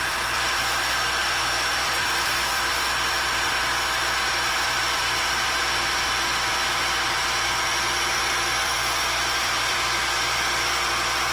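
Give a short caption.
Alexander Model 3A pantograph engraving and milling machine running steadily, its spindle and cutter milling the outer edge of a watch dial chapter ring in metal sheet.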